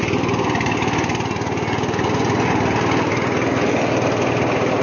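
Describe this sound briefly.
Engine of rice-harvesting machinery running steadily.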